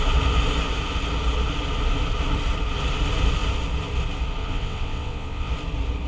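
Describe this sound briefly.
Motor scooter riding steadily along a road, heard from a helmet-mounted camera: a constant low wind rumble on the microphone with the engine's steady running underneath.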